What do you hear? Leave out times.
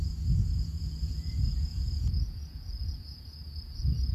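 Looped background soundtrack: a steady high trill over low tones and thuds.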